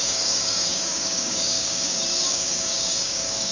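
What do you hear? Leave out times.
Steady high-pitched drone of a summer insect chorus, with the faint low running sound of a distant electric train approaching.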